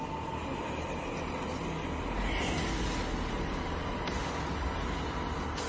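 A loud, steady low rumble with a dense noisy haze above it: an ominous background drone from a film soundtrack, swelling briefly about two and a half seconds in.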